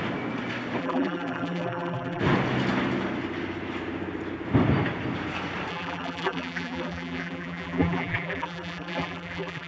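Heavy demolition machinery at work: a diesel engine runs steadily while building debris crashes down in four loud impacts a few seconds apart.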